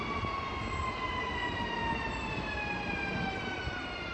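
Electric whine from a Škoda 16Ev electric multiple unit's traction drive as the train runs past, with a low rumble of the train beneath it. The whine has several pitches sliding steadily down together, then jumps back up near the end.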